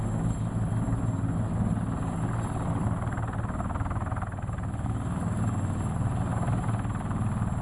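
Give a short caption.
Bundeswehr CH-53 heavy-lift helicopter hovering low under load, its large twin-turbine rotor making a steady, loud thudding chop, with a sling load of sandbags hanging beneath it.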